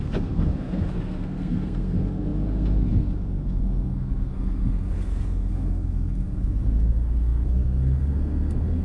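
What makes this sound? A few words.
car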